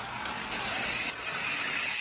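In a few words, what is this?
slot car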